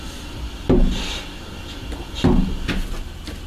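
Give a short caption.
Cardboard boxes of trading cards being handled and stacked on a table: soft sliding and dull knocks.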